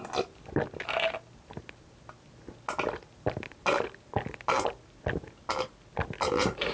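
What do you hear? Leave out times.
A drink gulped from a glass jar in a series of swallows.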